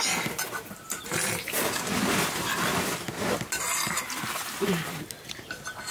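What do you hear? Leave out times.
Spoons and a fork scraping and clinking irregularly against metal bowls as children eat noodles.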